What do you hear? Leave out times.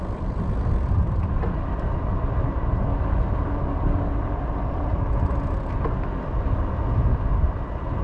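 Steady wind rumble on the microphone, mixed with rolling noise from moving along the paved asphalt path.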